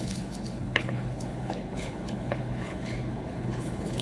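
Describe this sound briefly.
A spatula spreading thick cake batter in an aluminium baking tin.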